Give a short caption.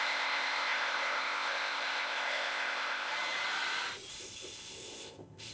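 Handheld hair dryer running steadily, a loud blowing hiss with a thin motor whine.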